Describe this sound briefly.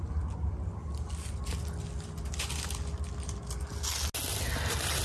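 Footsteps crunching faintly through dry fallen leaves, with scattered crackles over a low steady rumble.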